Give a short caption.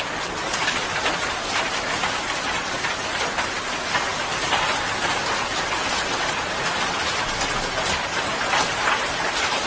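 Rain falling steadily: an even hiss with scattered sharper drop splashes.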